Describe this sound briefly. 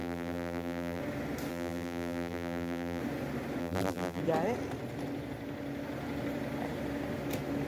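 Transit bus idling at the curb, a steady low engine drone with a constant hum.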